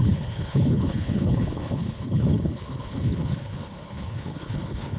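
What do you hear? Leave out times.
Radio-controlled scale Alouette helicopter flying in, hovering low and landing, its motor and rotor giving a steady whine.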